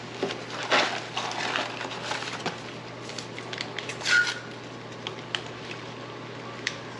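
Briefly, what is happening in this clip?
Foil wrappers of beef bouillon cubes crinkling and crackling in short, irregular bursts as they are unwrapped, with scattered clicks and clinks of utensils on pots. A steady low hum runs underneath.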